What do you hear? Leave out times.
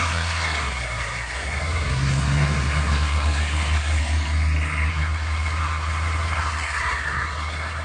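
Off-road 4x4's engine revving, its pitch rising and falling again and again as the throttle is worked.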